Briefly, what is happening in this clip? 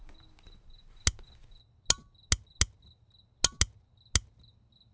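A wall light switch clicked on and off over and over.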